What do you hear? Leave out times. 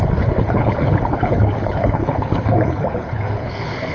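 Scuba diver breathing through a regulator underwater.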